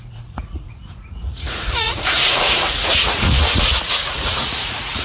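Garden hose spray nozzle switched on about a second in, water hissing out in a steady spray onto a plastic toy truck on the grass.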